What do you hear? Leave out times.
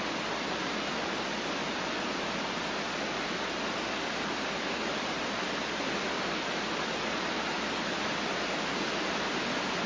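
Steady rain: a constant, even hiss with no single drops, thunder or other events standing out.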